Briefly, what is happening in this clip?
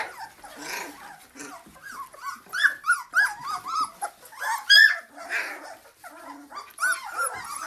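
18-day-old puppies whimpering and yelping in a nearly continuous run of short, high cries that rise and fall in pitch.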